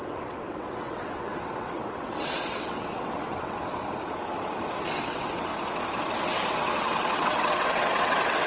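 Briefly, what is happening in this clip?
A city bus passes close by.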